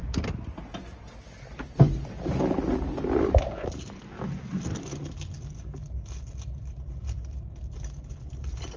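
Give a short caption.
Keys jangling with scattered clicks and knocks of handling as the bus is readied to start.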